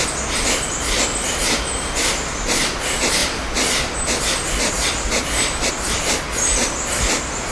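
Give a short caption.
Kapalabhati breathing.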